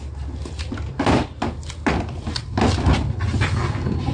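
A handful of knocks and clatters from white plastic kids' table parts being handled and set down, the loudest about a second in.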